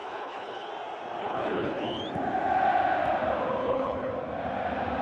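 Football stadium crowd chanting, a steady wash of voices that grows louder about a second in.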